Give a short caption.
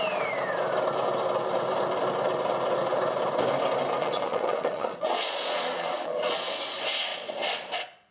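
Servonaut SM7 sound module playing a simulated RC truck engine through a loudspeaker.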